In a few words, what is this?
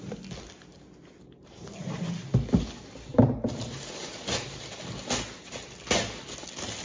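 tissue paper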